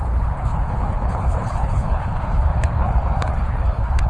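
Hungarian Vizsla pawing and scuffing at loose soil, with two sharp clicks about three seconds in, over a steady rumble of wind on the microphone.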